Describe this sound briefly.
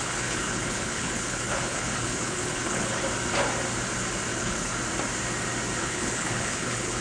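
Oxy-acetylene cutting torch on a Victor track cutter hissing steadily, with scattered sharp clanks of steel as the plate and a heavy steel weight are set on the cutting table.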